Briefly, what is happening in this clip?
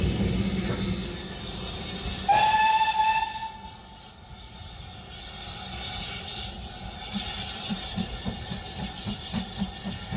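Steam locomotive, BR Standard Class 4 tank 80097, passing close with a loud hiss of steam.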